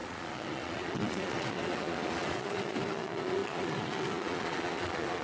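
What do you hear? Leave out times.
Canister vacuum cleaner running steadily.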